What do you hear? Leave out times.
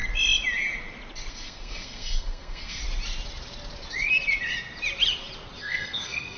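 Songbirds chirping and calling in several bursts of short notes that glide up and down, over a steady low rumble.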